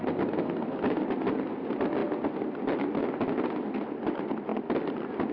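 Fireworks crackling: a dense, unbroken run of many small pops and crackles.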